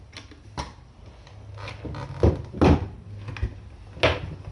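A handful of sharp knocks and clatters from an airsoft rifle being handled near the floor, at irregular intervals, the loudest a little before three seconds in.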